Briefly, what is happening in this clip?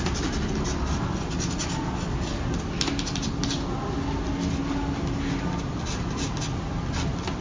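Black marker pen drawing on watercolour paper: faint, quick scratchy strokes in short runs, over a low room hum.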